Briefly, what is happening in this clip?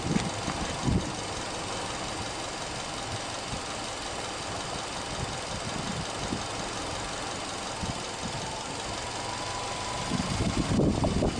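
Subaru Legacy 2.0GT's EJ20 turbocharged flat-four engine idling steadily, heard from the front of the car with the bonnet open.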